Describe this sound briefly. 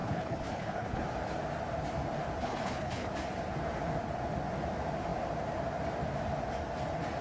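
Airport shuttle people-mover train running at steady speed in a tunnel, heard from inside the car: a constant whine over a rolling rumble, with a few light clicks along the way.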